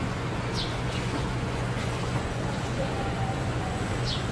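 Brown sugar syrup boiling hard in a small ladle over a charcoal stove, a steady bubbling sizzle. The bubbles are big, which is taken as the sign that the syrup still holds too much water.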